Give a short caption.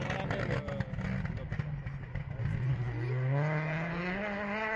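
Rally cars' engines revving hard as they pass on a tarmac special stage, the pitch climbing and dropping again and again with each gear change and lift.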